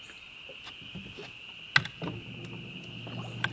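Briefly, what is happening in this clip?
A steady, high-pitched insect chorus, with scattered knocks and clicks.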